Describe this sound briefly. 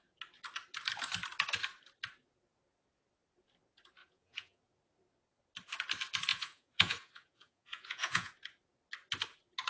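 Computer keyboard typing in quick runs of keystrokes.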